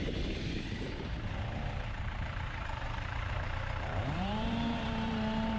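Engine running under a dense rumble of noise; about four seconds in, an engine revs up quickly and holds a steady high pitch.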